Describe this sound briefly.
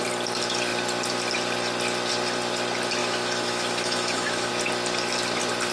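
Aquarium filter return splashing and trickling steadily into the tank water, with scattered small drips and a steady hum underneath.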